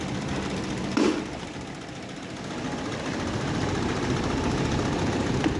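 Electric pedestal fans running, a steady whirring rattle from their motors and blades that grows somewhat louder in the second half. A single sharp knock about a second in stands out above it.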